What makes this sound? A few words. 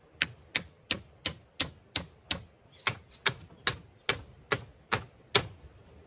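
wood chopping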